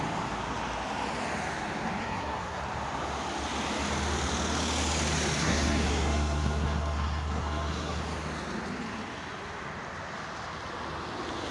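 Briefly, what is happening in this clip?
Steady city road traffic, with cars passing close by, while the ER9T electric multiple unit runs past on the line alongside.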